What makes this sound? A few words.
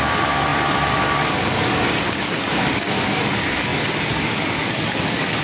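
sewing machine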